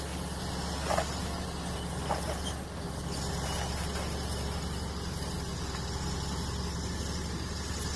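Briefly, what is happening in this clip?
Bulldozer's diesel engine running steadily, a constant low drone.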